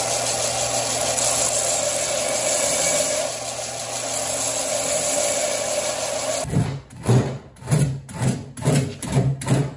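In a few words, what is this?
wood rasp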